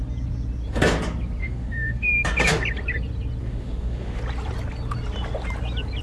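Small handmade model parts set down on sand and handled, giving two light knocks, with birds chirping in the background over a steady low hum.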